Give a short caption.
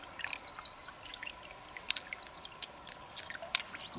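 Water dribbling and wet, squelching handling as hands work through the flesh of an opened freshwater mussel.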